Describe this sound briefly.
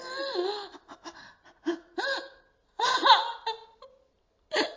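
A woman sobbing and gasping in short, broken bursts with pauses between them.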